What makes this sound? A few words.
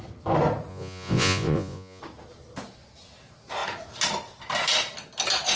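handling noise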